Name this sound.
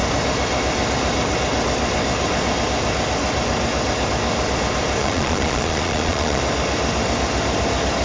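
locomotive engine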